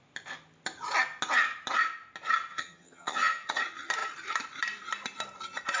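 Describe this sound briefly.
Steel ladle scraping and clinking against a steel pan and a steel bowl as dal is scooped and poured out, many short metallic knocks that ring briefly.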